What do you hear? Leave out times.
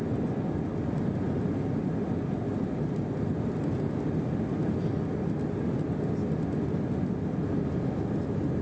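Inside the cabin of an Airbus A320-232 during its initial climb after takeoff: the steady low roar of the IAE V2500 turbofans at climb power mixed with the rush of air over the fuselage, even and unbroken throughout.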